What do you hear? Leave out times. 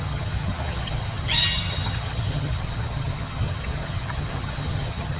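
Birds calling.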